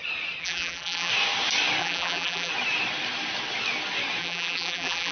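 Pakora batter frying in hot mustard oil: a steady sizzle that starts about a second in as spoonfuls of gram-flour batter go into the oil, with a few sharp pops.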